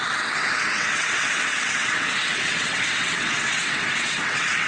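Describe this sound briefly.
Jakadofsky 5000 model gas turbine of a large RC scale Bell 412 helicopter running steadily with its whine and the rush of the spinning rotors as the model hovers and manoeuvres low.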